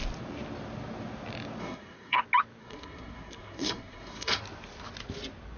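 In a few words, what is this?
gunshot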